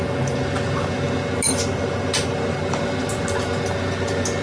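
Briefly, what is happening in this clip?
Metal fork and spoon clinking against a glass bowl of noodle soup.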